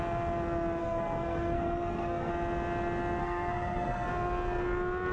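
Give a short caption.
2023 Kawasaki ZX-6R's 636 cc inline-four engine running continuously at fairly steady revs. Its pitch drifts gently up and down with small brief dips, over a steady low rushing noise.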